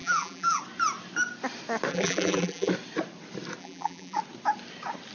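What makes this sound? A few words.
puppy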